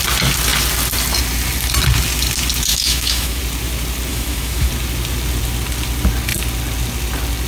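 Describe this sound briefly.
Whole surf perch frying in hot oil in a skillet.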